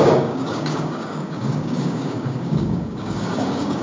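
Marker pen writing on a flip-chart pad in a series of short, faint strokes, with a denser run near the end.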